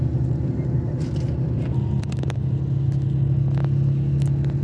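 Coach bus engine and road noise heard from inside the passenger cabin: a steady low hum whose tone shifts about halfway through, with a few light clicks and rattles.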